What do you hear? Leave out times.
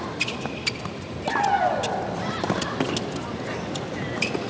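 Tennis rally: sharp racket strikes and ball bounces.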